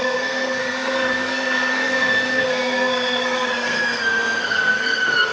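Electric meat grinder's motor running steadily with a whine as it minces chicken, its pitch sagging slightly about four seconds in as meat is pressed down the feed tube and loads the motor.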